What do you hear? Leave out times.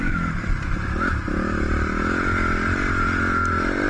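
Suzuki RM-Z250 motocross bike's four-stroke single-cylinder engine heard on board while riding. It revs up and down under hard throttle, its pitch climbing in repeated sweeps and falling away sharply several times as the throttle is shut off.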